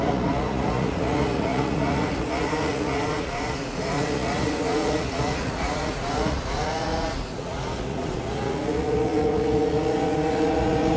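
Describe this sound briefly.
70cc two-stroke scooter engines running at high revs while riding, the note holding steady and dipping briefly several times as the throttle comes off and back on.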